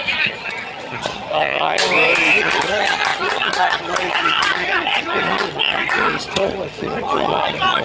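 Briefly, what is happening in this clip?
Several distant voices calling and shouting at once across an open football ground, players and spectators.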